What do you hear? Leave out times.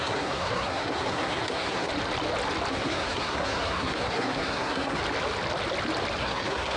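Steady rushing noise with no clear single source.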